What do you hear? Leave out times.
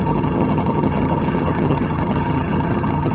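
Radio-controlled model boat's motor running steadily at a constant speed, heard from on board the boat, with a steady low hum and a high whine.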